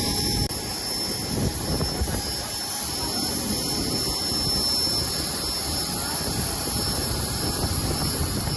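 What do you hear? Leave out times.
Jet aircraft turbofan engines running: a steady rush with a thin high whine.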